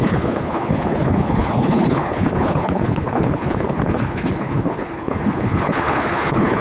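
Passenger train carriage running at speed, heard from an open window: a steady rumble of wheels on rails mixed with rushing air, with a few sharp wheel clacks over rail joints about three to four and a half seconds in.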